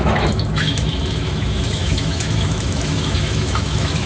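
Shredded beef tipped into hot oil in a wok and sizzling, stirred with chopsticks as it is passed through the oil, with a burst of sizzle as it goes in about half a second in; the gas wok burner runs steadily underneath.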